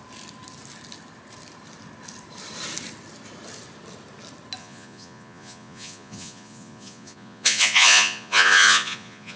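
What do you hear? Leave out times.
A pull-tab tuna can being opened.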